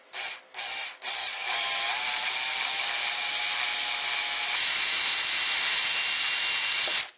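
Cordless drill boring a hole through a sheet-metal motherboard plate from a server case: two short blips of the trigger, then a steady run of about six seconds that cuts off suddenly.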